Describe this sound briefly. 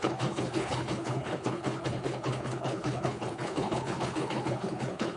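CNY E900 computerized embroidery machine stitching a design, its needle running in a fast, steady rhythm. A faint whine rises and falls now and then.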